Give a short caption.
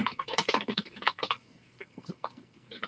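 Typing on a computer keyboard.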